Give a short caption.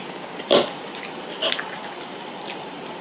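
Close eating sounds of fresh plum slices being bitten and chewed.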